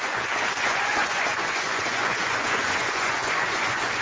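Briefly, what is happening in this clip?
Audience applauding, a dense steady clapping.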